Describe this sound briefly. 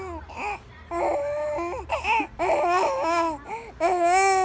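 Young baby cooing and babbling: drawn-out vowel sounds, some held steady and some sliding up and down in pitch, with short pauses between them.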